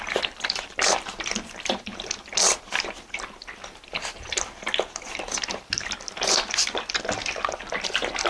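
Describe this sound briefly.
Several puppies lapping milk from a round stainless-steel feeding dish: many quick, irregular wet licks and slurps.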